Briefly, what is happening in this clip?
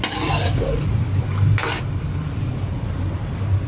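A cooking spoon stirring chicken livers and gizzards in an aluminium wok, scraping the pan and clinking against its sides now and then, while the pan sizzles lightly.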